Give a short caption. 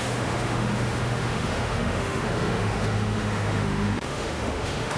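Hot oil sizzling and bubbling in a wok as sweet potato balls deep-fry, with a perforated stainless strainer pressing and stirring them, the step that puffs the balls up hollow.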